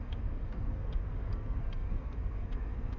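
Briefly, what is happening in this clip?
Car driving in city traffic: a steady low rumble of road and engine noise.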